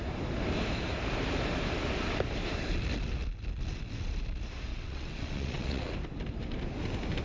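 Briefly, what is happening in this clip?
Loud, steady rush of freefall wind blasting over an action camera's microphone during a skydive, dipping in level a few times in the later part.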